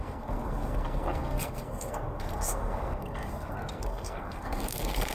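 Knife cutting through the crisp crust and meat of a whole tandoor-roasted lamb on a wooden board, with small clicks and scrapes, and a louder cluster of cracks near the end as the meat is torn apart.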